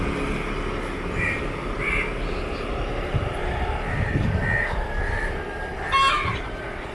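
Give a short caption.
Motorbikes passing one after another along a road, each engine swelling and fading.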